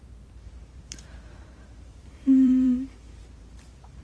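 A woman hums one short, steady, level note, lasting about half a second, a little past the middle. The rest is a quiet small room with a faint click about a second in.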